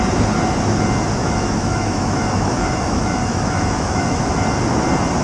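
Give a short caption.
Railway level-crossing alarm ringing steadily as an electric train pulls away from a station and approaches.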